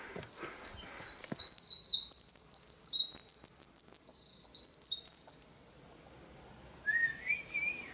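A songbird singing a fast, high run of quickly repeated downward-sweeping notes for about four and a half seconds, then stopping; near the end a softer, lower wavering whistle follows.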